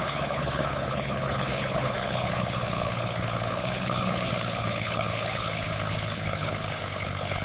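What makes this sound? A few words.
tractor engine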